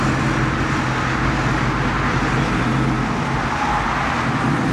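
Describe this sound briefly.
Lifted pickup truck's engine running steadily at low speed as the truck creeps across grass, with road traffic underneath.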